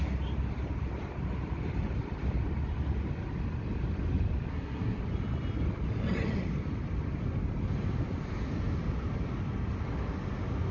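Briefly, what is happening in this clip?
Car interior road noise while driving.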